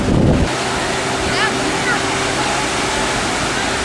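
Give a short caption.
Wind buffeting the microphone over surf, with a steady motorboat drone as a banana boat is towed across the sea.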